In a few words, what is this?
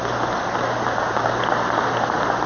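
crowd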